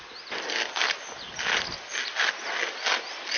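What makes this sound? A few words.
footsteps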